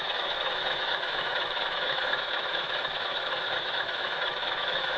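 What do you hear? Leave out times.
An RC hook-lift truck runs with a steady, even mechanical sound that does not change in level or pitch.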